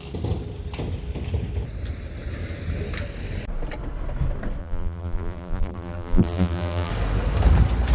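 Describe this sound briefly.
Daihatsu Hijet Climber mini truck's 660cc engine driving through loose sand.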